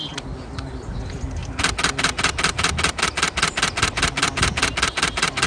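Camera shutter firing in a continuous burst, a rapid even run of clicks at about five to six frames a second, starting about two seconds in and stopping just before the end.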